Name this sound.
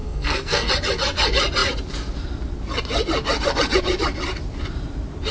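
glue bottle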